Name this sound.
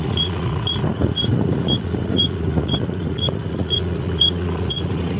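truck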